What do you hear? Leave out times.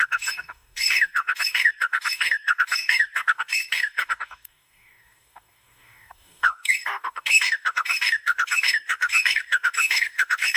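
Female grey francolin calling.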